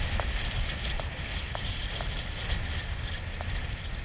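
Wind buffeting the microphone as a small boat runs across choppy water, over a steady low rumble, with a handful of short, light knocks scattered through.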